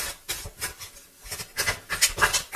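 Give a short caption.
Tarot cards being shuffled by hand.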